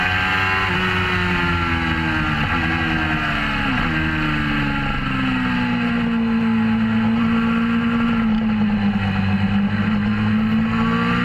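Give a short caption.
Suzuki GSX-R600 K4's inline-four sport-bike engine through a Werx aftermarket exhaust, heard from an onboard camera at track speed with wind rush over the microphone. The engine holds a steady high pitch for a long stretch.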